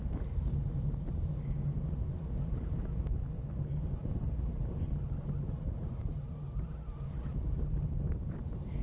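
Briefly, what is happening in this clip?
Wind buffeting the microphone of an action camera on a road bike racing at speed in a pack: a loud, steady low rumble.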